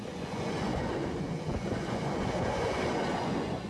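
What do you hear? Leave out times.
Container flat wagons of an intermodal freight train rolling past at close range: a steady rumble of wheels on rails with a faint high wheel squeal. The sound is loudest shortly before the last wagon passes.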